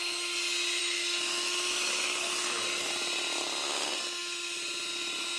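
Electric mixer running at a steady speed, its beaters whipping a heavy cream and sweetened condensed milk ice cream base to thicken it. A steady motor hum that dips a little in level midway.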